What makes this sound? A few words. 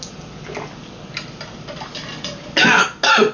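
cough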